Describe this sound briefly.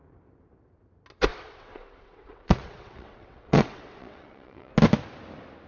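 Aerial fireworks display.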